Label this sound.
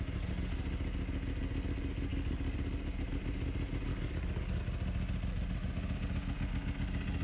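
motorcycle engine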